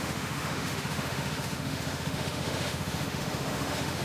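A small engine running steadily with a rapid, even low beat, under a constant hiss.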